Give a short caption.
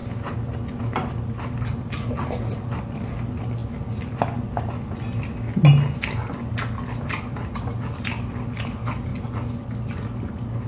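Close-up eating sounds: chewing and biting of bibimbap, with small mouth clicks throughout. A few louder short knocks of utensils against the bowls, about three, stand out.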